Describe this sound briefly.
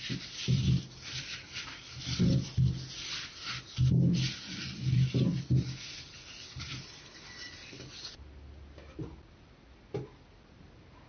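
Hands in thin plastic food-prep gloves tossing oiled potato halves in a glass bowl: the gloves crinkle and the potatoes thud softly against each other and the bowl.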